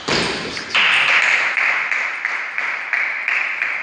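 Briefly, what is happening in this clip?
A table tennis rally.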